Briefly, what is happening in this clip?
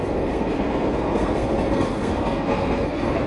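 Freight train's container wagons rolling past close by: a steady loud rumble and clatter of steel wheels on the rails.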